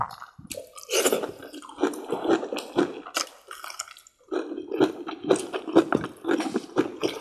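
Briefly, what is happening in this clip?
People chewing and crunching mouthfuls of pork, mustard greens and rice, in a run of irregular small clicks and crunches.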